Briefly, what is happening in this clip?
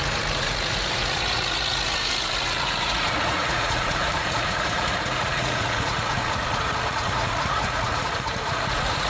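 Vintage farm tractor engine running steadily.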